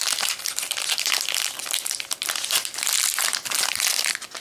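Packaging crinkling and rustling as trading cards are handled and pulled out of a box, in a dense run of crackles that is loudest about three to four seconds in.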